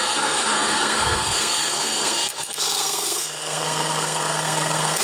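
Electric motor on a variable-frequency drive running steadily, turning a Sanden air-conditioning compressor through V-belts. The noise dips briefly about two and a half seconds in, then a steady low hum joins about a second later.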